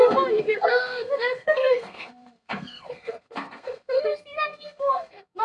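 Children's voices, high-pitched and sliding up and down in pitch, in short bursts of talk with brief gaps.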